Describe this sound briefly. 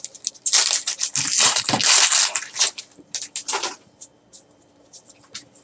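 Foil wrapper of a 2014 Donruss baseball card pack being torn open and crinkled by hand.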